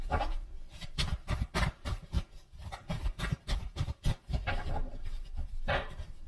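A tarot deck being shuffled by hand: a quick, irregular run of soft card slaps and rubs, with a louder pair of slaps near the end.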